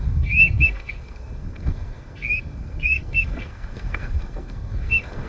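Wigeon whistles: short, arching whistled notes in twos and threes, repeated several times. Wind rumbles on the microphone, heaviest in the first second.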